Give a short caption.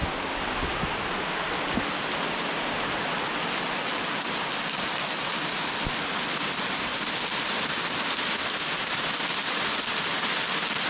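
Rushing water of a gorge waterfall: a steady hiss that slowly grows louder.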